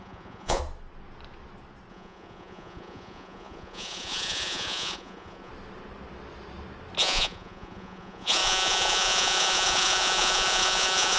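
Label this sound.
cordless drill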